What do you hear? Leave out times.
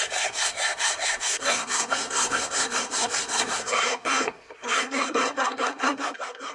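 Hacksaw cutting through a wooden hammer handle clamped in a vise, in quick, even back-and-forth strokes, with two short breaks.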